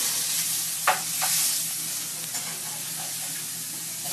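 Food sizzling as it fries on a stovetop, a steady hiss with a couple of short clicks about a second in.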